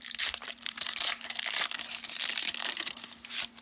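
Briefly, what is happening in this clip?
Foil wrapper of a 1992 Upper Deck baseball card pack being torn open and peeled off the cards.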